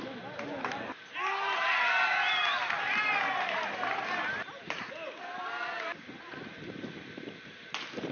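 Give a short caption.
Players and spectators calling out around a baseball field.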